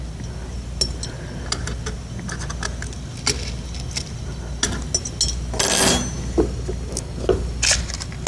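Chunks of calcium carbide dropped with tongs into a glass filter flask holding water: a run of light glassy clinks and taps, with a short louder rush a little past halfway. The flask is then stoppered with a cork, with a few more sharp clinks near the end.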